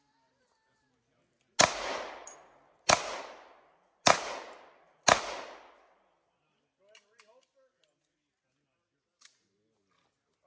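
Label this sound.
pistol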